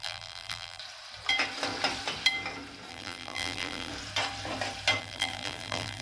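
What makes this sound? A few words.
frying oil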